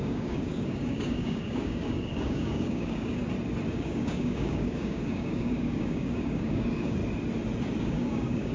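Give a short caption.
New York City subway train running through a tunnel: a steady low rumble of wheels on rail, with occasional clicks and a faint high wheel squeal that drifts in and out.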